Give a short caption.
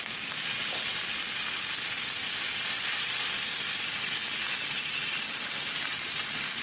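Meat sizzling steadily as it cooks.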